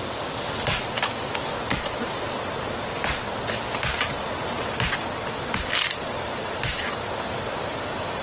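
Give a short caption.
A machete chopping into the fibrous top of a palm stump.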